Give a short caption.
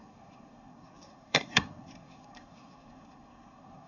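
Light handling clicks as an iPhone LCD panel is fitted into an aluminium holding mould.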